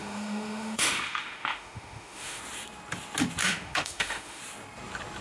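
A single shot from a BSA Century .22 Long Rifle bolt-action rifle, a sharp crack about half a second in with a short ring after it. A few seconds later comes a quick run of metallic clicks as the bolt is worked to eject the spent case and chamber the next round.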